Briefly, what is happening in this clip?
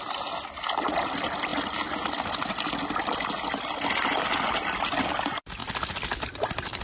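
Tap water pouring in a steady stream into a plastic basin of water.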